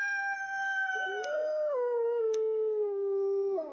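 Wolf howling: long, drawn-out howls, a second lower howl joining about a second in and sliding down in pitch as it ends near the end.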